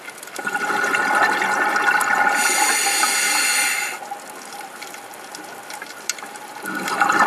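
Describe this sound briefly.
Scuba diver breathing through a regulator underwater.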